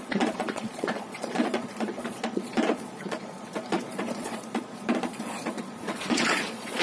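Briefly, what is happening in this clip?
A dog eating an egg off the ground: a stream of short wet smacking and crunching clicks as it bites and chews, with louder clusters now and then.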